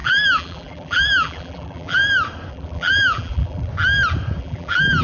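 A male limpkin gives its loud cry to attract a mate, six calls about one a second, each rising then falling in pitch. A low rumble comes in near the end.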